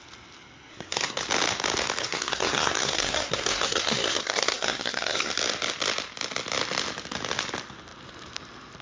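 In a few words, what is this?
fireworks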